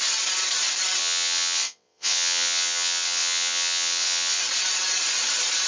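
Small solid-state Tesla coil, driven by a full bridge of 40N120 IGBTs, throwing streamer sparks into the air with a loud, steady hissing spark noise. It cuts out for a fraction of a second about one and a half seconds in, then starts again.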